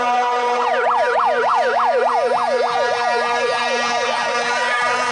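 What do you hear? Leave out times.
Plastic vuvuzela horns held on one steady note.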